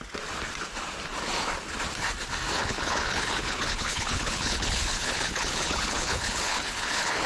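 Mountain bike rolling downhill over a snowy dirt trail: tyre noise with frequent small rattles and knocks from the bike over bumps, and wind rumbling on the microphone.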